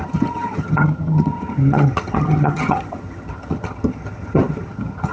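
Handling noise of items being picked up and moved: a loud knock at the start, then scattered sharp clicks and knocks over the next few seconds.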